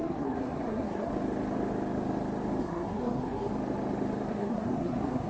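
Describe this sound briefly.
Small inboard engine of a wooden river boat running steadily at low, even speed.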